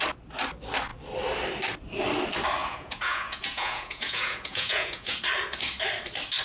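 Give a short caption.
Small magnetic balls clicking and rattling against each other as strands of them are laid and snapped onto a structure built of the balls.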